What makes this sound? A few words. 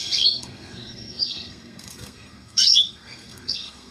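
canary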